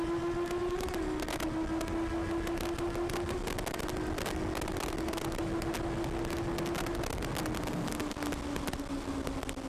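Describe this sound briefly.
Kawasaki Z800 motorcycle's inline-four engine pulling hard in third gear.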